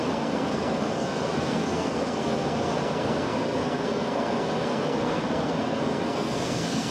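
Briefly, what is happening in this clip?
A steel tender wheelset rumbling and ringing as it is rolled by hand along workshop rails.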